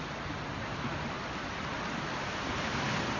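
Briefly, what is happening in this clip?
Small waves washing onto a sandy beach.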